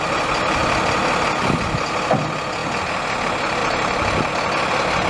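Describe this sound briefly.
International MaxxForce 9.3-litre inline-six turbo diesel of a heavy digger derrick truck running at a steady idle.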